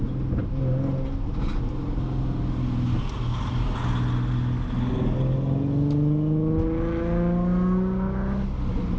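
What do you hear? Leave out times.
Nissan 350Z's 3.5-litre V6, heard from inside the cabin, pulling hard in traffic. The engine note climbs in pitch in two long rises with a drop between them, under a steady road noise.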